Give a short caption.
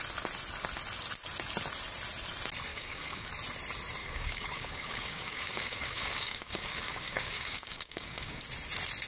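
Wood campfire crackling and popping under a pot of meat simmering in liquid.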